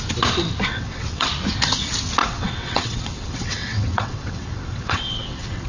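Hand strikes on slabs of tree bark held out at arm's length, each a sharp crack as the bark is hit and broken, about one a second.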